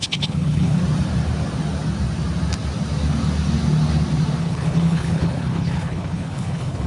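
Steady low engine rumble, like a motor vehicle running with its engine held at an even speed.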